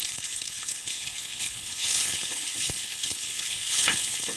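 Chopped onion frying in hot oil in a steel kadai, a steady sizzle, with a few clicks as it is stirred.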